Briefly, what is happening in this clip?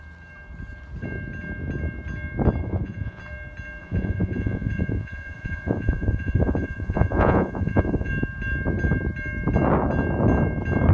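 Railway level crossing warning bell ringing steadily while the boom gates are down, a signal that a train is approaching. Loud, uneven gusts of rushing wind noise buffet the microphone over it.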